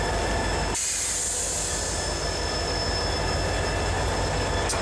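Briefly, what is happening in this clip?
CSX EMD four-axle diesel locomotives (GP40-2s and a GP38-2) rolling slowly past, their engines giving a steady low rumble, with steady squealing from the wheels on the rails.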